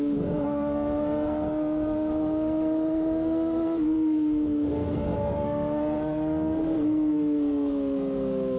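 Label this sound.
motorcycle engine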